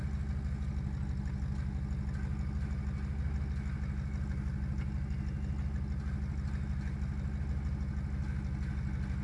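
A car engine idling steadily close by.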